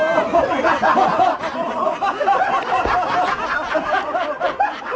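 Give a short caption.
A group of people laughing together, many voices overlapping without a break.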